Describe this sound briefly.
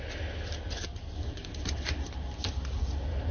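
Paper-crafting handling sounds: irregular small clicks and snips as adhesive tape and card stock pieces are worked by hand.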